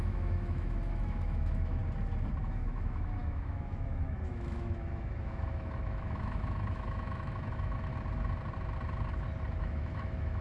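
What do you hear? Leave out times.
Scania DC09 five-cylinder diesel of an articulated city bus idling while the bus stands still, heard from inside the cabin as a steady low rumble with a whine.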